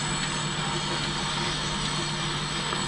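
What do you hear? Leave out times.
Thin stream of water trickling from a kitchen tap into a stainless-steel sink, with small ticks as a cat laps at it, over a steady low hum.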